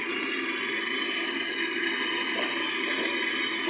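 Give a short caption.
Gas brazing torch flame hissing steadily as it heats a tube joint on a refrigerator compressor for brazing.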